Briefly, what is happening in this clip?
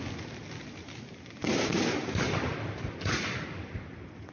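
Aerial firework shells bursting in a large display: sharp bangs, each trailing off into crackling.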